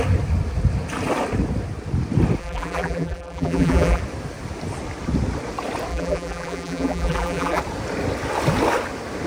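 Small wind-driven waves lapping and washing up onto a sandy lake shore, one wash every second or two, with wind buffeting the microphone in gusts.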